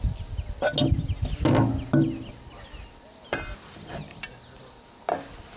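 Scattered knocks and clinks of metal cookware as carrot and pepper pieces are handled in a stainless steel bowl and put into an aluminium pot. The loudest clank comes a little under two seconds in and rings briefly.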